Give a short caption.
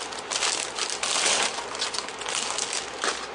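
Plastic bags of frozen sugar snap peas crinkling as they are handled and emptied, with the frozen pods clattering into the pan in a busy run of clicks and rustles.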